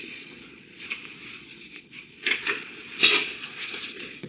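Steel drill bits and tools being handled on a workbench: a rustling, clinking clatter with two sharper metal knocks about two and a half and three and a quarter seconds in.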